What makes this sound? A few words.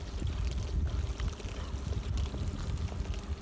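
fish splash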